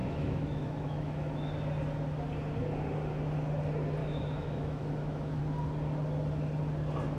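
A volleyball being hit hard at the net: one sharp smack right at the start. After it, a gym's steady low hum runs on, with a few brief high squeaks.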